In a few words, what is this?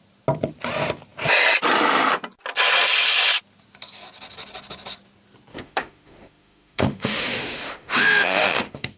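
power tools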